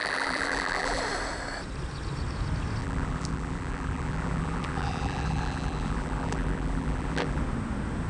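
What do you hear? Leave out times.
Steady road traffic noise with a low rumble.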